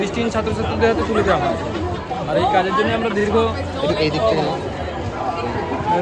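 Speech only: a man talking in conversation.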